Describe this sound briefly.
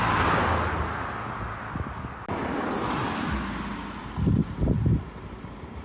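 Road traffic: three cars pass one after another, each swelling and fading. Later come two brief low thumps.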